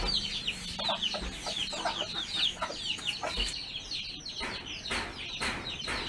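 Chickens calling: a steady chorus of short, high, falling peeps, several a second.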